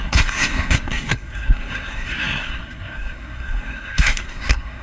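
Wind rumbling on a carried camera's microphone, with four sharp knocks: two in the first second and a half and two more about four seconds in.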